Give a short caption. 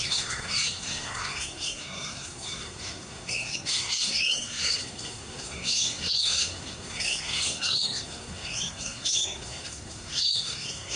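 Garden birds calling.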